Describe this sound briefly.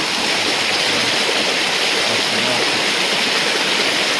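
Steady rush of running water, constant in level throughout.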